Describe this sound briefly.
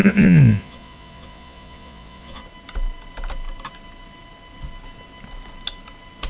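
Scattered, faint computer keyboard keystrokes.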